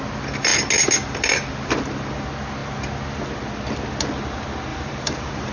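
Park Tool click-type torque wrench tightening a bicycle cassette lockring: a handful of sharp metallic clicks about a second in, the wrench's click signalling that the 40 N·m setting has been reached, then a few faint ticks.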